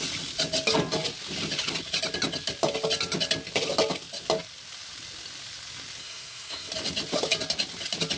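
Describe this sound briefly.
Metal spatula scraping and tossing a mashed tofu and vegetable mixture around a metal wok.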